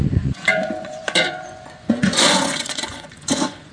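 Water splashing and rushing, loudest in a short rush about two seconds in, with a few knocks.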